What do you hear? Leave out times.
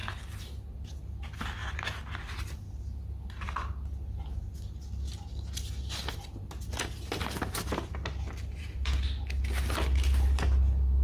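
Unboxing packaging being handled: irregular rustling and crinkling of paper, cardboard and plastic wrap, ending with a folded paper leaflet being opened out.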